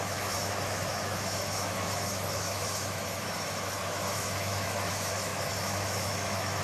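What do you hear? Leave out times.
Sikorsky S-76 twin-turbine helicopter running on the ground with its rotors turning: a steady high turbine whine over the low drone of the rotors, holding level throughout.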